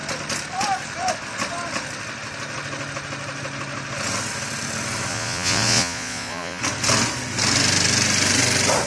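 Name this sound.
small engine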